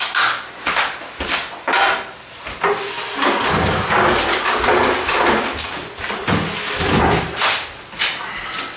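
Someone rummaging through a kitchen: a run of irregular knocks, clunks and rustles as objects on the counter are handled and wooden chairs are moved, with a few sharper knocks among them.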